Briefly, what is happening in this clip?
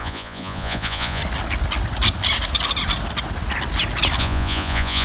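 Partridges flushing out of release crates.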